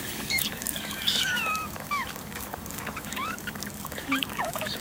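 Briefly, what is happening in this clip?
Newborn toy poodle puppy squeaking.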